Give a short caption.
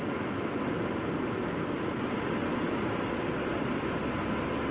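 Bryant gas furnace blower fan running steadily after the unit is powered up.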